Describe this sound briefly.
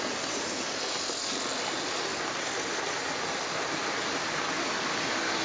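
OO gauge model trains running on the layout's track: a steady rolling rumble of wheels on rail with motor whirr, swelling several times as trains pass close by.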